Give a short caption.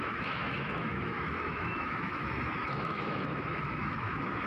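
Heavy diesel container-handling machinery running steadily, a dense engine rumble with a constant high-pitched whine over it.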